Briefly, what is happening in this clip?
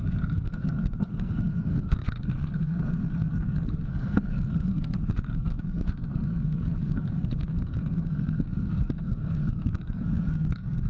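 Ride noise of a mountain bike on a dirt trail, picked up by a camera mounted on the bike: a steady low rumble from the tyres and frame, with many small knocks and rattles over the ground.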